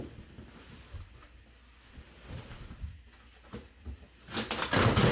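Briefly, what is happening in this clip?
Plastic packaging rustling as it is handled and pulled out of a cardboard box, with scattered light knocks.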